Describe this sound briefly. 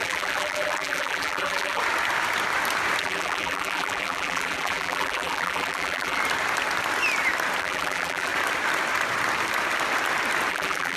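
A large audience clapping steadily and continuously, starting abruptly: a standing ovation.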